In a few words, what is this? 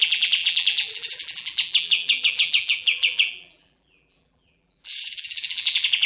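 songbird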